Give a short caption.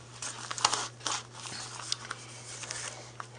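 Paper pages and binding of a handmade journal being handled: crisp crinkling rustles and short taps.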